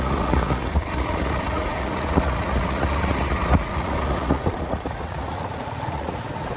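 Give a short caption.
Motorcycle engine running while riding.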